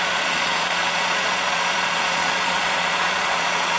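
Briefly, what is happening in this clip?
Electric heat gun running steadily, blowing hot air with a constant low hum under the rush of air, as it heats old paint on a wooden drawer so the paint can be scraped off.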